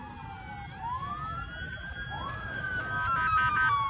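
Several emergency vehicle sirens wailing at once, their pitches gliding up and down and overlapping, with a quick warbling siren pattern that is loudest about three seconds in. A low background rumble runs underneath.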